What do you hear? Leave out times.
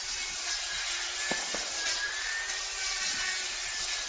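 Greenworks 40V cordless brush cutter running steadily while cutting tall grass and weeds. Its electric motor gives a high whine that wavers slightly with the load, over a constant swishing hiss from the cutting head, and there are a few short ticks.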